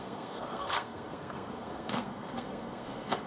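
A person chewing a mouthful of tenshinhan, rice with omelette and thick sauce, with a few scattered wet mouth clicks and smacks over a steady background hiss.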